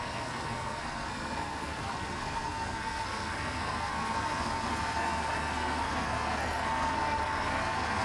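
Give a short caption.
UD concrete mixer truck's diesel engine running steadily.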